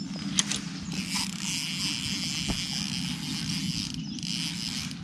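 A brief rustle at the start, then a steady high insect buzz over a low, even hum, with a couple of faint clicks.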